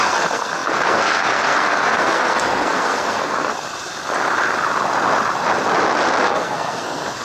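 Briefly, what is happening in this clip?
Dirt bike riding along a dirt road, its engine running under heavy wind noise on the bike-mounted camera's microphone.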